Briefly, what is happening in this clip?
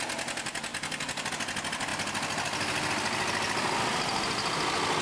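Engine of a small vintage tractor running as it drives slowly past at close range.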